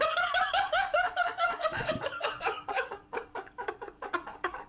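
Laughter: a long run of quick, high-pitched giggles, loudest at the start and gradually tapering off.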